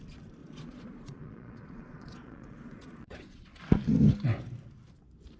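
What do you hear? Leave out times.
Bornean orangutan in a transport crate biting and chewing leafy greens: crunching and crackling with scattered clicks.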